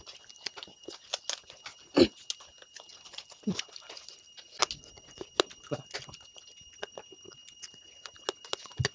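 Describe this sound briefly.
Two people chewing and crunching smoked duck meat close to the microphone: irregular wet mouth clicks and crunches.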